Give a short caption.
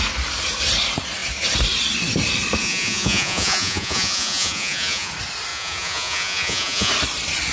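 Vacuum cleaner running with a steady rushing hiss of suction as its nozzle is worked over car carpet.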